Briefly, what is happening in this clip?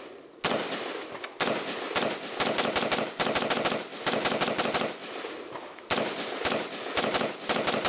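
Springfield Saint AR-15 rifle fired semi-automatically.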